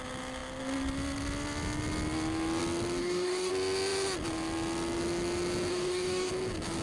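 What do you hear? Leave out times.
2003 Yamaha R1's inline-four engine at full throttle on track, revs climbing and stepping down at each upshift.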